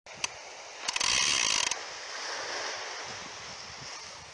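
Big-game fishing reel buzzing as line is pulled off the spool against the clicker and drag: a hooked shark taking line on its run. The buzz is loudest for under a second about a second in, then runs on steadier and slowly fades, with a sharp click near the start.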